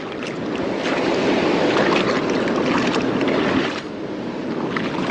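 Water splashing and sloshing, louder for a few seconds and then easing off about four seconds in, with small clicks and knocks through it.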